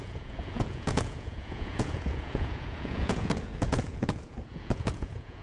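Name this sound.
fireworks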